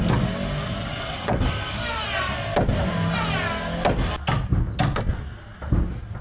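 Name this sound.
hammer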